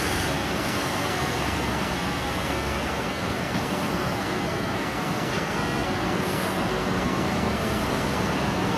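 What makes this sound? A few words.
truck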